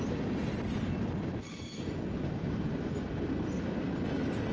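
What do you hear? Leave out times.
Freight cars rolling past close by: a steady, loud rumble and rattle of steel wheels on the rails.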